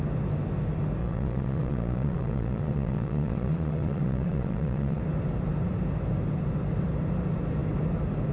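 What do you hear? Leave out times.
Steady jet engine and airflow drone heard inside the cabin of an Airbus A319 in flight, with a strong low hum at a constant pitch.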